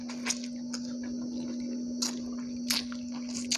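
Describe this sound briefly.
Close-up wet chewing and lip-smacking of a mouthful of food eaten by hand, in irregular moist clicks, over a steady low hum.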